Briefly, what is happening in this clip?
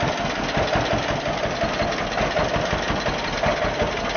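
1949 John Deere BW tractor's two-cylinder engine idling steadily with its even popping beat.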